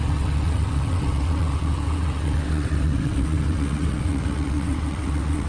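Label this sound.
engine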